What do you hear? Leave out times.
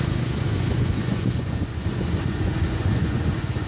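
Motorcycle riding at road speed: its engine running steadily, under a dense low rumble of wind on the rider-mounted microphone.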